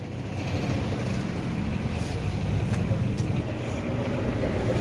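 An engine running steadily with a low rumble, and a few faint clicks over it.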